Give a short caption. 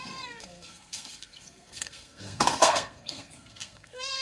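Domestic cat meowing for food, its calls rising and falling in pitch.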